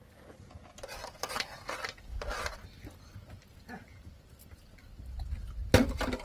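Spoons scraping and clinking against a large metal serving platter while people eat from it: a handful of short scrapes and one sharp clink about six seconds in.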